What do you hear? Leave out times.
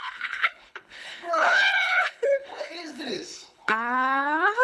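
Wordless vocal reactions to a mouthful of spicy food.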